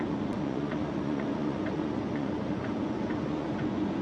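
Peterbilt truck's diesel engine running steadily at low speed, heard from inside the cab, with a light regular tick about twice a second.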